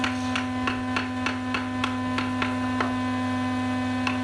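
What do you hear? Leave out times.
Wooden mallet tapping a carving chisel into hardwood, cutting a flower outline by hand.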